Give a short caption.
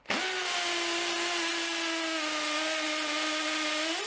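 Makita DTP141 cordless 4-mode impact driver running in hammer-drill mode with a new 8 mm masonry bit in brick.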